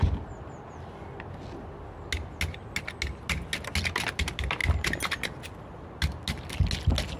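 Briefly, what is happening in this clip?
Kitchen knife tip chipping and picking at a solid ice balloon.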